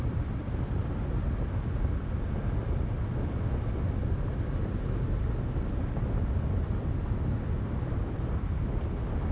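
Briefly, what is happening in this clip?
Steady rumble of a vehicle driving along a gravel road, tyre and road noise mixed with wind buffeting the microphone. It holds an even level throughout, with no engine note standing out.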